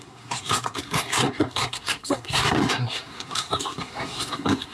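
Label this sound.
plastic toy parts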